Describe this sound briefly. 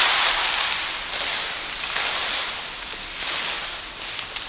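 Plastic wrapping rustling as framed pictures are unwrapped and handled, with a few sharp knocks of frames being set down on a table.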